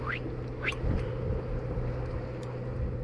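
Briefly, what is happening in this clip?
Boat engine running steadily, a low drone with a constant hum.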